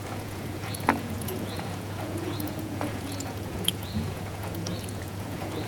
water dripping down a pcv drainpipe after a storm
Sasino, Poland, 15 August